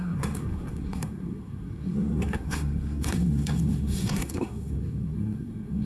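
Plastic shrink-wrap seal being slit with a blade and peeled off a cardboard box: irregular crinkles and sharp ticks, busiest around the middle, over a steady low hum.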